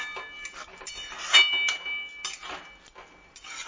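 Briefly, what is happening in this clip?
Metal spatula stirring a thick vegetable curry in a steel kadai, scraping and knocking against the pan so that it rings.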